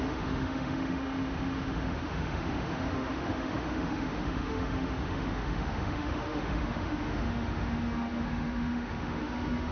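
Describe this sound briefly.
Steady traffic noise inside a road tunnel: car and motorbike engines running and tyres on the road in slow traffic, with a steady low engine drone throughout.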